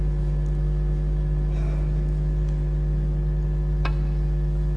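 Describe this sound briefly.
Steady electrical hum under the snooker table sound.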